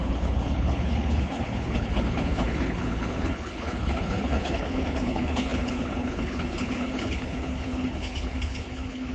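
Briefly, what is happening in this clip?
Train running on the rails: a loud rumble of wheels and running gear with steady whining tones.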